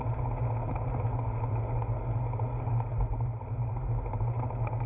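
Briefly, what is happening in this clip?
Steady rumble of riding noise picked up by a handlebar-mounted GoPro on a bicycle rolling over a wet road, wind and road vibration with scattered small knocks from the bumps.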